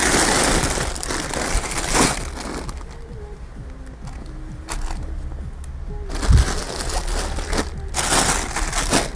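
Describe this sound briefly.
Clothing and plastic packaging rustling and crinkling as a garment is handled, unfolded and pulled on. The sound comes in irregular bursts.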